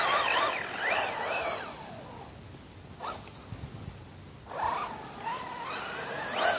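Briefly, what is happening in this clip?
Axial Exo RC buggy's electric motor and drivetrain whining in bursts as the throttle is worked, the pitch swooping up and down.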